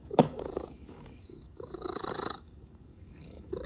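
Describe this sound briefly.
Domestic cat purring.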